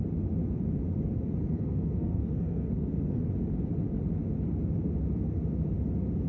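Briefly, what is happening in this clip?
Jet airliner cabin noise during the climb after takeoff: a steady, loud rumble of the engines and rushing air heard from a window seat over the wing.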